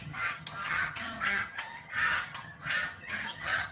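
Geese honking repeatedly in a run of short calls, two or three a second.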